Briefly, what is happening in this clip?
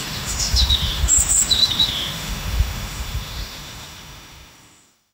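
A songbird calling in quick, high chirps over a low background rumble.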